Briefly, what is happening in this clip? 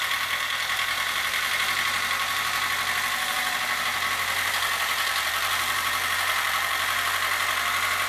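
Satoh Beaver S370 compact tractor's engine running steadily as it pushes snow with its front plow blade, the low note rising and falling slightly as it works.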